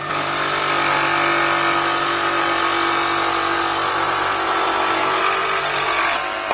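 Makita XVJ01Z 18-volt brushless barrel-grip jigsaw running steadily as it cuts a curve through plywood, with the blade's orbital action set to 1. A sharp click about six and a half seconds in.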